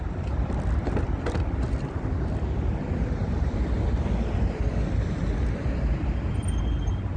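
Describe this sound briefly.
Steady low rumble of wind and road noise while riding an e-bike.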